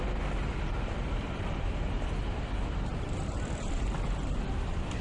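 City street ambience: a steady low rumble of distant traffic and background noise.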